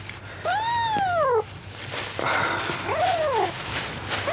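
Kitten mewing: a short cry at the start, then three drawn-out high mews, each rising and then falling in pitch.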